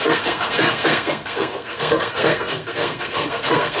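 Block of parmesan cheese grated on a flat hand grater, a run of short rasping scrapes about two to three a second.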